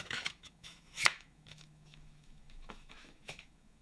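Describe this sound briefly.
Hands handling a cardboard CD sleeve and disc: card and paper rustling and sliding in short scattered strokes.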